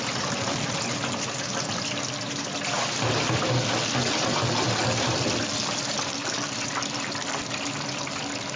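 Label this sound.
running water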